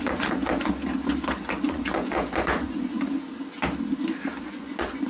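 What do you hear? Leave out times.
A pot of jute-leaf green sauce boiling while it is stirred with a spatula: irregular small ticks and pops over a steady low hum.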